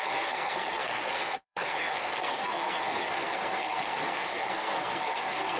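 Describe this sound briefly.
Steady background hiss of room noise, with no distinct events.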